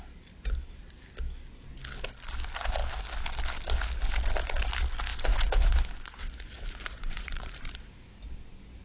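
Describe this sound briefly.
Whisk beating egg yolks and sugar in a glass bowl in rapid scraping strokes, whisking them pale.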